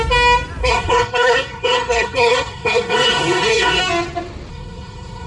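Basuri-style telolet horn on a Dua Putra tour bus, playing a quick tune of short notes that step up and down in pitch. It stops about four seconds in, leaving low engine and road noise.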